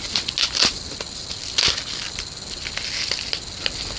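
Mouth noises while eating popping candy: faint, irregularly spaced clicks and crackles.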